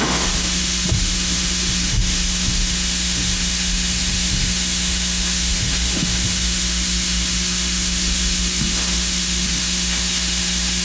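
Steady electrical mains hum, with scattered soft knocks and thumps of a handheld microphone being picked up and handled; the loudest knocks come about one and two seconds in.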